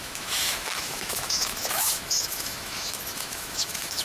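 Soft, scattered rustles and scratches as a cat bats at a feather toy over a fabric sofa, paws and claws brushing the upholstery and the feather.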